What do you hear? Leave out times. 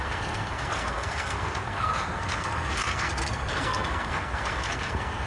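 Trampoline springs and frame creaking and clicking faintly as the wrestlers shift their weight on the mat.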